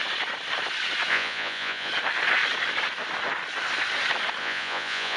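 Small waves breaking and washing up a shingly beach, with gusty wind on the microphone: a faint, thin hiss that swells and fades, its low end stripped out by noise reduction and a high-pass filter.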